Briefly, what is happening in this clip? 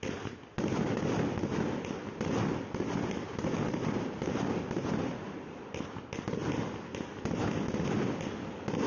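A 200-shot firework cake (Witch Doctor) firing its tubes one after another.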